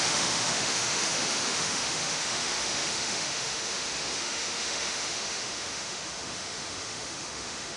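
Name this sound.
sea waves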